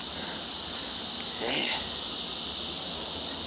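Steady background chorus of crickets. About one and a half seconds in, a short grunted "eh" cuts in over it.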